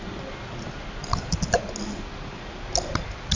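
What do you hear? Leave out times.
Computer keyboard typing.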